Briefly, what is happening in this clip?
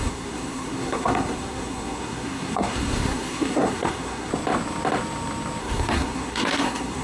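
Handling noise of a boxed action figure: about a dozen short, scattered taps and clicks, with three brief dull low thumps.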